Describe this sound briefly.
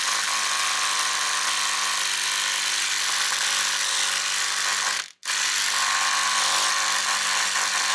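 A small cordless impact driver hammering on a shock-mount bolt in a snowmobile's rear skid, after a few light clicks.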